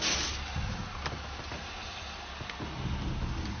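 A brief rustle near the start, then a few faint clicks, from test leads and wiring being handled at a dangling CB radio, over a steady low hum in the cab.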